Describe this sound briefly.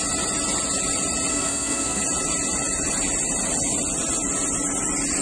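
Fire engine's water pump running at a steady pitch, with the hiss of a hose jet spraying water onto a fire.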